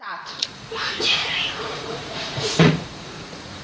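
A brief voice-like sound and a sharp click, soft rustling, then a louder knock a little before three seconds in.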